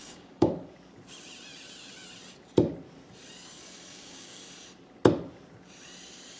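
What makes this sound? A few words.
toy robot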